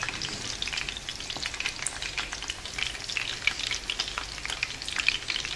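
Anchovy fritters (ukoy na dilis) frying in shallow oil in a pan: a steady sizzle thick with small irregular crackles and pops.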